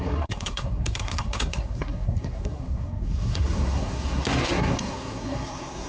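Low steady rumble of travel noise, with a quick irregular run of sharp clicks and taps about half a second in and a single loud clack a little after the middle.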